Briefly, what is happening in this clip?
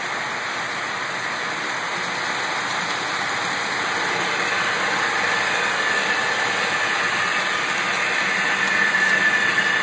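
HO-scale model freight train rolling past on the track, a steady running noise that grows louder.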